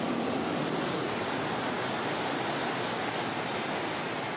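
E5 series Shinkansen passing through the station at high speed without stopping: a loud, steady rushing noise.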